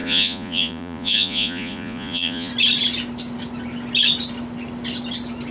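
Budgerigar chirping in short high bursts, two or three a second and irregularly spaced, while held in the hand.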